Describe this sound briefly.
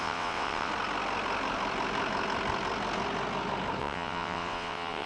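Pickup truck engine idling with a steady hum.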